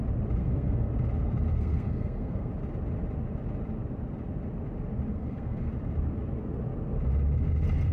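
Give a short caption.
Car road and engine noise heard from inside the moving car.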